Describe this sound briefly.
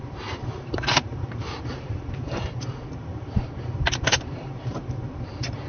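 Scattered short clicks and knocks of tools and transfer-case parts being handled during reassembly, over a steady low hum.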